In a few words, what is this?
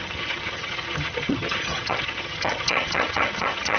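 kitchen utensil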